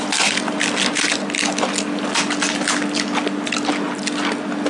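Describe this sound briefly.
Crisp, hollow fuchka (panipuri) shells cracking as fingers poke them open and teeth bite and crunch them.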